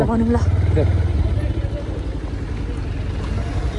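Motorcycle engine running under way, heard from on the bike: a steady low rumble that is loudest about a second in. A voice speaks briefly at the start.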